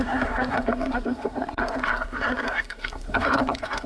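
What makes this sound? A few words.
speargun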